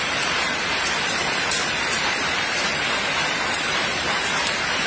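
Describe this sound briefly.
Steady rain falling on wet paved ground: an even hiss with faint scattered drop ticks.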